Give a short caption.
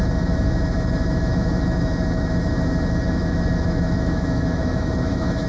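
Steady engine hum of a news helicopter, with a few unchanging whining tones over a low rumble.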